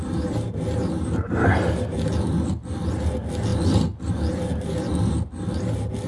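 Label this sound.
sharpening stone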